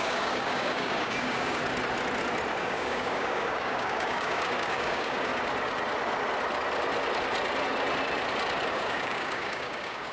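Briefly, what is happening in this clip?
Alco 251 six-cylinder diesel of a 48 class locomotive running, heard close to its hood and radiator grille.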